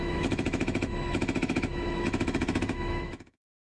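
An M240B machine gun fires from a UH-60 Black Hawk's door in several short bursts of rapid shots, about four bursts half a second apart, over the helicopter's steady engine and rotor hum. The sound cuts off suddenly near the end.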